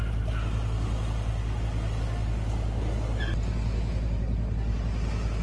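A steady low rumble, with a few faint, brief higher-pitched sounds near the start and about three and a half seconds in.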